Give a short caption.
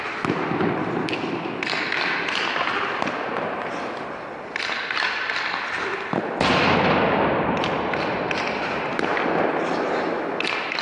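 Ice hockey goalie practice: sharp cracks and knocks of pucks being shot and hitting the goalie's pads, stick and boards, many times over a steady scraping hiss of skates on the ice.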